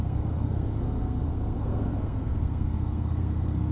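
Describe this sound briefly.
The V-twin engine of a 1991 Harley-Davidson Dyna Glide Sturgis, heard from the rider's seat while riding.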